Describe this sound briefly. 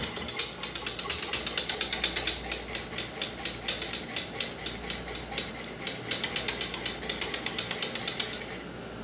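Wire whisk beating milk in an aluminium saucepan to froth it.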